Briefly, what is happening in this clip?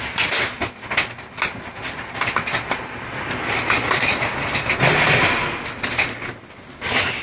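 Batteries being fitted into the plastic battery compartment of a laser level: sharp plastic clicks and knocks, a few of them loud, scattered among quieter handling and rustling noises.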